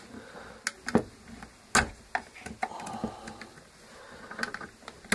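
Irregular small clicks and taps of plastic and metal parts as wire contacts are pulled off the brush block inside an opened belt sander's housing.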